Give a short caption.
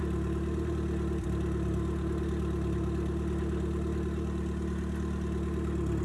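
Mitsubishi Lancer Evolution V's turbocharged four-cylinder idling loud and steady, heard close at the tailpipe.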